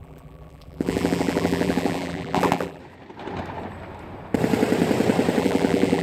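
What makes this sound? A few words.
machine gun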